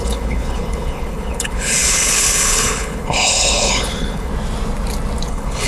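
A man breathes out heavily through his nose twice while eating fried chicken, first a long breath and then a shorter one. A low steady hum runs underneath.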